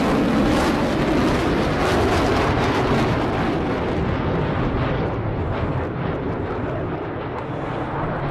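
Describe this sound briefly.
F-15 fighter jet's twin turbofan engines on a display pass.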